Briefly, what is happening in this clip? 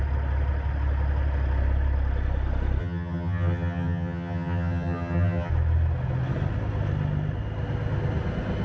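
Semi-truck's diesel engine running steadily.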